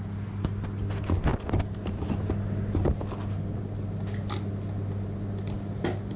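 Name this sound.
hum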